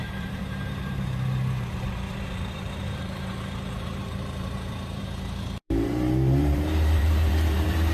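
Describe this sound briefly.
Suzuki Swift Sport ZC33S's turbocharged 1.4-litre four-cylinder engine pulling away slowly in low gear, with the revs climbing and easing off a few times.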